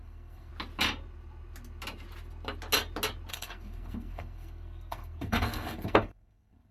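Loose wooden pallet boards being handled: a run of knocks and clacks as the boards bump and slide against each other, with a denser clatter near the end. A low hum runs underneath, and everything cuts off abruptly.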